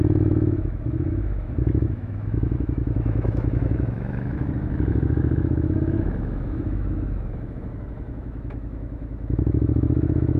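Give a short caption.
Honda NC700's 670 cc parallel-twin engine running as the motorcycle rides a gravel track, rising and falling with the throttle.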